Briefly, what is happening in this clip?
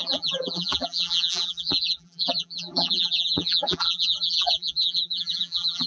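Young chicks peeping in a constant stream of rapid high cheeps, with a hen clucking now and then and scattered light knocks.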